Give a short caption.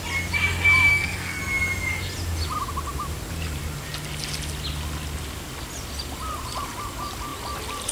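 Birds calling.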